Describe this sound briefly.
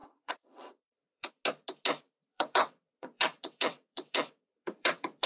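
Small magnetic balls snapping together one after another in sharp, irregular clicks.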